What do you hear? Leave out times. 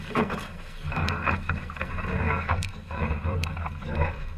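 Strong wind and spray on a camera mounted on a Finn dinghy's deck: a low rumble of wind buffeting with knocks of water hitting the hull and deck.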